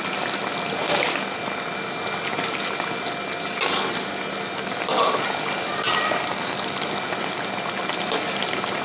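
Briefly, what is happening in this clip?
Metal spatula scraping and tapping against a metal wok while turning fried catfish in curry sauce, over a steady low sizzle of the simmering sauce.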